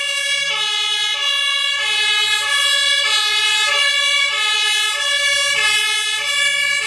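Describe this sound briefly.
Fire engine's two-tone siren.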